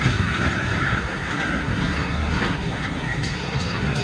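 Kiddie ride train running past on its track and moving away, mixed with general fairground noise.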